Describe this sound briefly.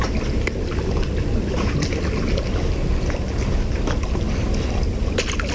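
Wind buffeting the microphone with a steady low rumble, over water lapping against the pier.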